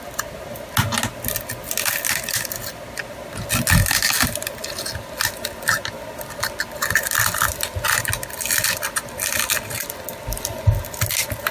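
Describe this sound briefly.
Hot-air blower running steadily over a cracked phone screen to soften its adhesive.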